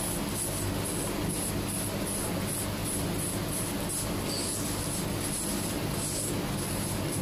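Cotton pad rubbing on the skin of the brows in faint, quick, repeated strokes as eyebrow tint is wiped off. Near the end there is one short, louder low bump.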